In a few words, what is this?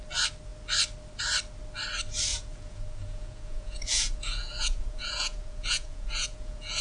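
marker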